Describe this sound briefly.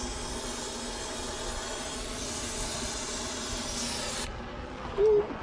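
Oxy-acetylene brazing torch hissing steadily at a copper refrigerant line in a heat pump condenser.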